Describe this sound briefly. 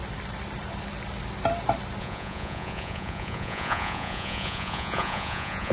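Ground beef keema with potato cubes and coriander leaves frying in a nonstick pan, with a steady sizzle. A spatula clicks and scrapes against the pan now and then as the mix is stirred.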